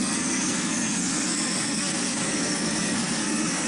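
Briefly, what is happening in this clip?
Turbine-powered motorcycle engine running with the bike standing still.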